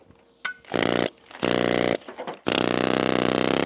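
Pneumatic air hammer chattering against a large rock in bursts: a short burst, a half-second burst, then a longer burst of about a second and a half near the end.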